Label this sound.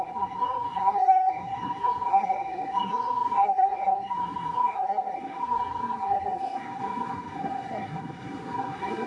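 ambulance siren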